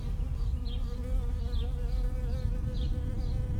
allotment, Beermannstr., Treptow, Berlin - bees at little pond
bees picking up drops of water at the little pond, train passing nearby
(SD702 DPA4060)
Deutschland, European Union, 12 May 2013